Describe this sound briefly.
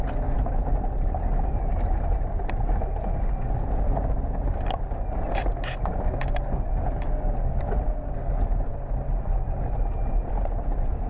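Toyota LandCruiser 4WD driving an off-road track: a steady low engine drone with frequent short knocks and rattles.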